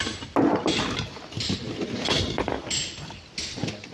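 A long steel bar knocking and scraping against stone blocks as the rocks are levered apart. There are a few sharp clinks: the loudest about half a second in, and two more close together a little past the two-second mark.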